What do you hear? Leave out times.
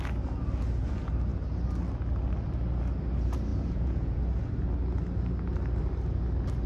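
Outdoor field recording: a steady low rumble with a faint even hum, and scattered light clicks and taps.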